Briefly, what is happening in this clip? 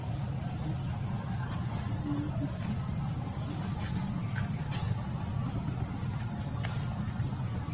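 Insects droning steadily at a high pitch, with a low rumble underneath and a few faint clicks.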